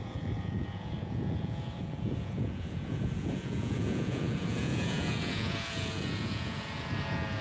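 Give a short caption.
A pack of Austin Mini race cars accelerating hard together, several engine notes overlapping. Each one revs up, drops back as it changes gear, and climbs again.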